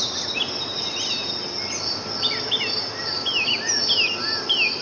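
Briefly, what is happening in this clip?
Crickets chirping in a steady, even, high pulse. Songbirds sing quick runs of falling notes several times over it.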